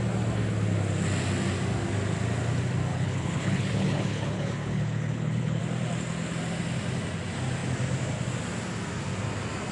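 A small pickup truck's engine running steadily amid street traffic, its hum easing off slightly near the end.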